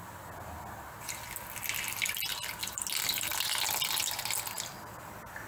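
Water poured from a small bowl into a ceramic plate around two halved ears of waxy corn, splashing and trickling for about four seconds, starting about a second in.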